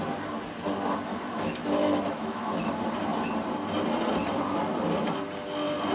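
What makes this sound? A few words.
slot mortiser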